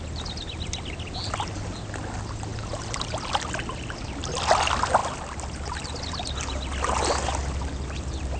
Croatia, Simuni Beach - Simuni Beach
deserted beach on a sunny windless morning. as the water gently touches the shoreline, a ship passes by at a 400 meter distance. WLD